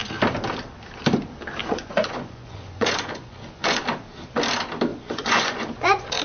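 Ratchet wrench clicking in short, irregular bursts as it works the nut on a car battery's hold-down clamp.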